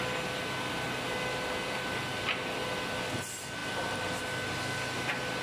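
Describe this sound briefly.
Automatic wood cutting, drilling and dowel-inserting machine running.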